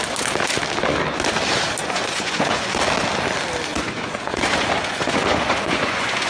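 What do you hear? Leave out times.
Consumer fireworks going off close by: a ground fountain spraying sparks amid a dense run of rapid crackles, pops and sharp bangs from firecrackers.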